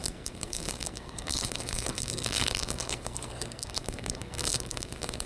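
Wrapper of a block of polymer clay being torn and crinkled open by hand: irregular faint crackling, with a few louder rips about one and a half, two and a half and four and a half seconds in.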